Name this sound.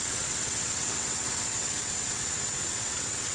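machinery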